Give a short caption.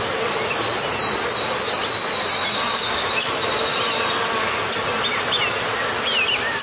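Steady, high, finely pulsing insect trill, with several short runs of quick, high, descending chirps over it.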